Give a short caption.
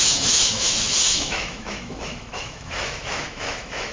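A room full of children doing a breathing warm-up: a long loud hiss.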